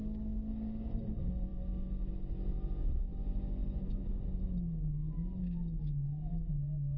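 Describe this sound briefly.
Peugeot 306 Rallye's two-litre four-cylinder engine heard from inside the cabin, pulling hard at racing revs.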